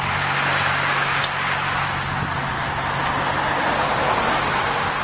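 Steady rushing road noise of a motor vehicle going by, over a low steady hum.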